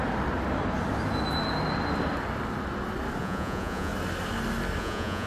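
Steady city street traffic noise: a constant low rumble of road vehicles, with a brief high tone about one and a half seconds in.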